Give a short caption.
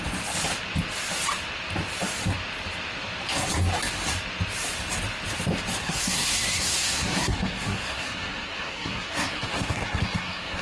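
Hands opening and handling a cardboard shipping box: scattered knocks, taps and scrapes of cardboard.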